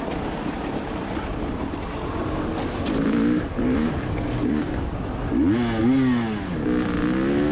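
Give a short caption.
Dirt bike engine running under load on a trail, its revs rising and falling repeatedly as the throttle is worked.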